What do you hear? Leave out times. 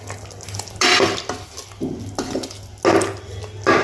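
Spoon stirring mutton pieces in hot oil in a cooking pot: a string of sudden scraping strokes against the pot at irregular spacing, over a soft sizzle of frying.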